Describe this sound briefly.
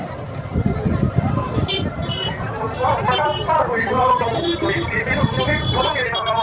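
Busy street traffic: motorbike horns give a few short toots over engine noise and the chatter of people close by.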